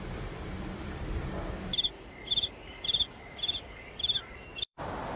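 Bush cricket chirping: a run of short, high chirps, then from about two seconds a lower, buzzier series of five chirps about half a second apart. It cuts off just before the five-second mark and gives way to a steady hiss.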